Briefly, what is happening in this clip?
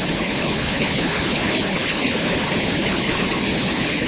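Steady, loud rushing noise with a rumbling low end, unchanging throughout, with no distinct knocks or other events standing out.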